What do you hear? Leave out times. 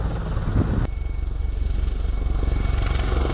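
Mi-24 Hind attack helicopter's rotor and twin turboshaft engines running loud as it hovers and makes low passes, in several spliced takes.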